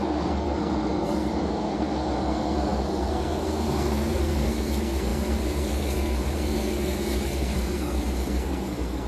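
NASCAR Cup Series stock cars' V8 engines running at racing speed around the track, a loud, steady drone of the whole field that eases slightly near the end.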